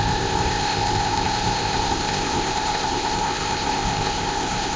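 Small bench lathe running steadily with a constant whine, spinning a cue shaft while 500-grit sandpaper is held against the new jump tip to sand it flush with the ferrule.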